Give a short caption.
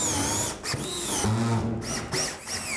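Cordless drill driving screws into a plastic ceiling inlet's frame: several runs of motor whine with short pauses between them, the pitch sagging and rising as each screw bites and seats.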